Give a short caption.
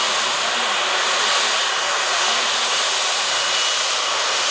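Airbus A330-243's Rolls-Royce Trent 700 turbofans at taxi power: a steady jet whine and hiss as the airliner taxis past.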